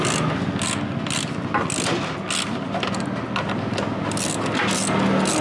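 Socket ratchet wrench clicking in short, irregular strokes, about two or three a second, as a bolt is turned by hand.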